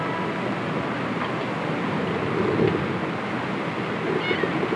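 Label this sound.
boat horn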